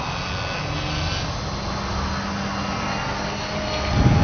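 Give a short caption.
Electric motor and propeller of a 39-inch foam 3D RC airplane in flight, a thin whine that shifts a little in pitch as the throttle changes, over a steady low rumble.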